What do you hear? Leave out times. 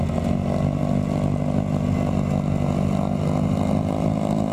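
Tractor engine running steadily under load while driving a front-mounted snowblower.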